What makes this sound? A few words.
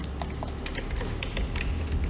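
computer keyboard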